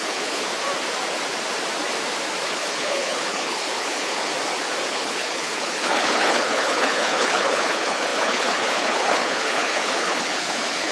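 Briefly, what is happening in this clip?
Rushing water of a rocky stream cascading over stones, a steady loud hiss of white water.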